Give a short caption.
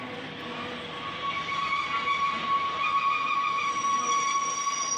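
Empty container flat wagons of a freight train rolling past, their wheels squealing in steady high-pitched tones over the rumble of the wheels.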